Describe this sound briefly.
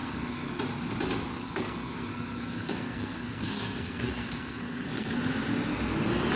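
Garbage truck backing up with its reversing alarm beeping steadily over the diesel engine's hum.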